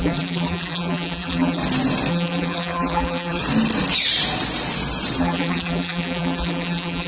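Dosa crisping on a hot nonstick tawa, a steady sizzle with faint crackles. A single short high chirp sounds about four seconds in.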